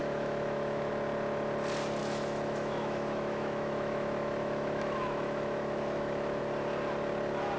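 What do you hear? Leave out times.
Drum wood chipper running at full speed: a steady, loud machine hum with several even tones.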